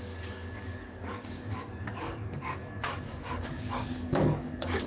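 A sliding metal bolt on a door being worked open, with a series of sharp clanks and knocks, the loudest about four and a half seconds in and again just before the end, over a steady low hum.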